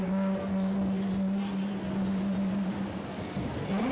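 Amplified female voice singing through a microphone and PA, holding one long low note that sags slightly in pitch, then stepping up to a higher note near the end.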